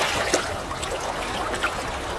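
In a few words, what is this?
sea water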